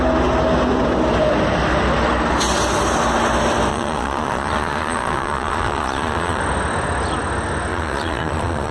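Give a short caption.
Highway traffic passing: a steady rumble of car and truck engines and tyres that swells and eases gently.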